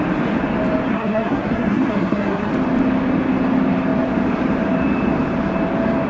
Toulouse, Sept Deniers
Sunday morning with a motor and people talking
Toulouse, France, 17 July 2009, ~10:00